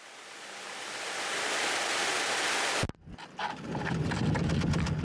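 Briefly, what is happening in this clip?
Handling noise on a cockpit headset microphone as the headset is taken off.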